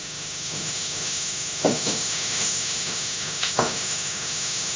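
Sliced onions sizzling in hot butter in a frying pan, stirred with a wooden spatula that knocks against the pan twice, at about two seconds and near four seconds.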